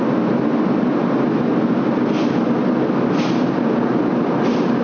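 Supercharged, carbureted test engine running steadily on the engine dyno, heard through the control-room window, with no change in speed. Three faint short hisses come about two and a half, three and a half and nearly five seconds in.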